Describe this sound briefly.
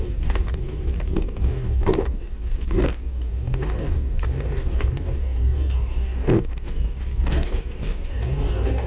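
1999 Dodge Durango's engine heard from inside the cabin, revving up and falling back again and again as it is driven hard over a dirt tuff-truck course. Loud knocks and clunks come repeatedly as the truck jolts over bumps, with loose items rattling in the cab.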